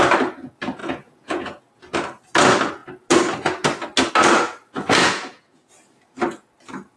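Metal side panel of a Dell Inspiron 3668 desktop case being handled and slid onto the chassis: a run of sharp knocks, clicks and scrapes, loudest from about two and a half to five seconds in.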